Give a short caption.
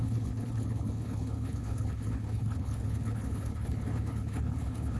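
Turbocharged LSX V8 in a Chevy Colorado drag truck revving hard in a burnout.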